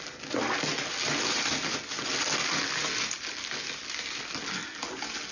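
Plastic bubble wrap crinkling and crackling as it is pulled out of a cardboard shipping box. It is loudest in the first half, then softer.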